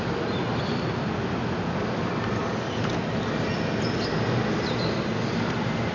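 Steady background rumble and hiss, with a few faint clicks of plastic toy parts being handled.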